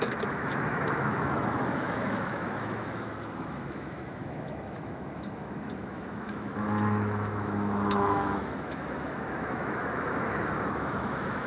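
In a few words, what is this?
road traffic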